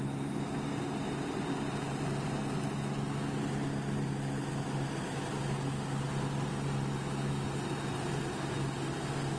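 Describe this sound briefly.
Deutz-Fahr 5690 HTS combine harvester running steadily while harvesting and unloading grain through its auger, with a John Deere 6215R tractor running alongside at the same pace. The engines and machinery make a steady hum with a faint high whine over it.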